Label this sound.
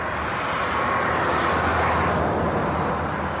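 vehicle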